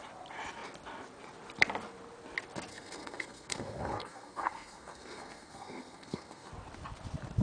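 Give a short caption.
Two Alaskan Malamutes playing.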